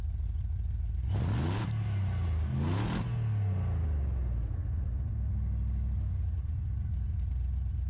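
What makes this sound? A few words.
car engine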